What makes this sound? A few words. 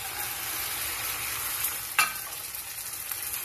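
frying egg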